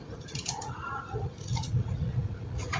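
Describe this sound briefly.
A kitchen knife cutting fresh ginger held in the hand over a steel mixer jar.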